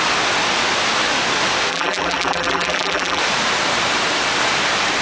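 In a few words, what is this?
hiss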